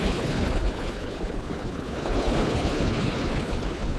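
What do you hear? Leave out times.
Sea waves washing against a rocky shoreline, swelling and fading in several long surges.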